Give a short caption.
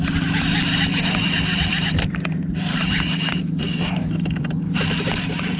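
Baitcasting reel being cranked to retrieve line.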